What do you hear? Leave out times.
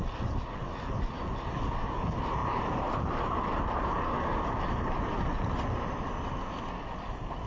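Steady rush of wind on a GoPro action camera's microphone as a bicycle rides along a road, mixed with the noise of passing motor traffic.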